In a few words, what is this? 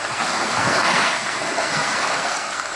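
stream water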